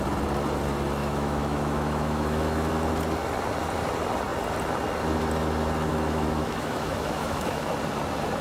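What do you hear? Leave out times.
A motor scooter's small engine running at a steady speed while being ridden, with road and wind noise.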